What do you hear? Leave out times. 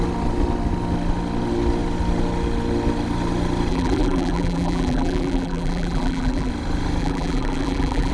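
Royal Enfield Himalayan's single-cylinder engine running at a steady cruise while riding, over a constant low rumble.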